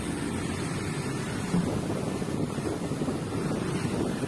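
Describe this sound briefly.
Street traffic: motorcycle and truck engines running steadily close by.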